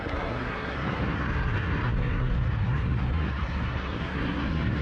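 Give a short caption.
Wind buffeting an outdoor microphone: a steady low rumble with a hiss of wind and water over it.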